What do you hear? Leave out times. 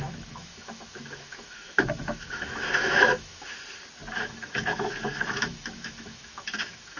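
Irregular knocks, rattles and splashy noise aboard a small drifting open boat, with no engine running.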